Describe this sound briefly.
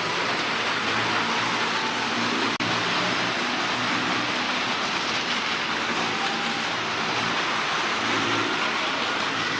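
Motorcycle and car engines running continuously as they ride round the vertical wooden wall of a well-of-death drum, a steady, dense noise with no break.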